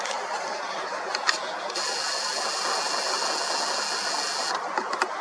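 Nikon Coolpix P1000's lens zoom motor running with a steady high-pitched whine for about three seconds, starting about one and a half seconds in and stopping sharply, with a few faint clicks near the end, over a low background hiss.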